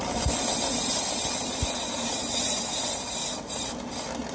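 Brake lathe resurfacing a rear brake drum: a steady machine hum under a loud high hiss from the cut, which drops away about three and a half seconds in.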